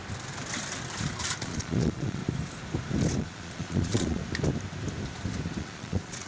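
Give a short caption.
Steady low rumbling noise with irregular gusts, like wind buffeting the microphone, and a few faint knocks.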